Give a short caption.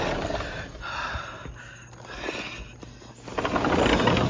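Heavy, rapid breathing close to the microphone.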